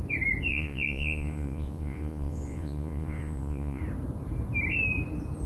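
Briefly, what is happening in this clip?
Small birds chirping in short, quick twittering phrases, a few clusters spread through.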